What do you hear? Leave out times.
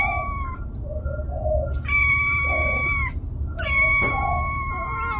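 Kitten meowing: about five high-pitched meows. The third and fourth are long and drawn out, and the fourth drops in pitch as it ends.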